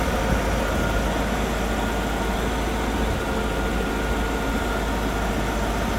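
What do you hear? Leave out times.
A 1993 Corvette's V8 on a cold start.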